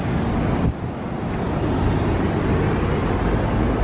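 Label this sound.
traffic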